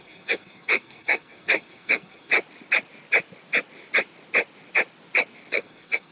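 Breath of fire: short, forceful exhales through the nose, each driven by snapping the belly back, at an even pace of about two and a half a second. The quick inhales between them are hardly heard.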